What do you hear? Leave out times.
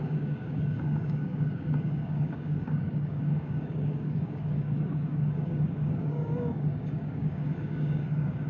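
Steady low drone of a Boeing 737-800's cabin, engines and air system running evenly with a constant low hum.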